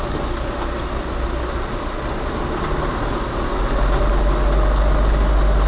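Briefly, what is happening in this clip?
Vehicle cabin rumble while driving slowly over a rough, stony track.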